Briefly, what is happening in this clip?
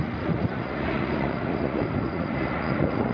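Airbus A319-111's twin CFM56-5B turbofans at takeoff thrust.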